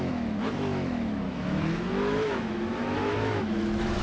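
An engine revving up and down several times, its pitch rising and falling in quick blips and then climbing more slowly about two seconds in before dropping back.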